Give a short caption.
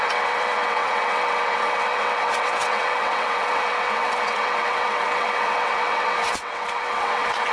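Steady hissing hum of shop background noise, with scattered sharp metallic clicks and clinks as steel parts of a radial drill arm are handled and fitted.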